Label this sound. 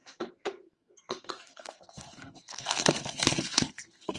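plastic wrap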